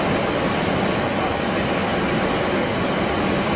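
Steady rushing noise on the flight deck of a Boeing P-8A Poseidon in flight, airflow and twin turbofan engine noise heard from inside. The upper hiss fills in abruptly just after the start.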